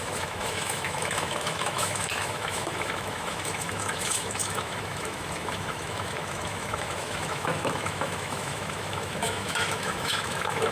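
A steel pot of chicken and potatoes cooking on the stove: a steady soft sizzle with scattered light clicks, while boxed coconut milk is poured in. A few sharper ticks come in the second half.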